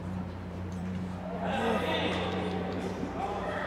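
Voices of players and spectators shouting during a youth indoor football match, swelling about two seconds in, over a steady low hum.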